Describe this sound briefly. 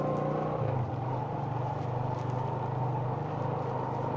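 Motorcycle engine running while riding, its pitch shifting a couple of times.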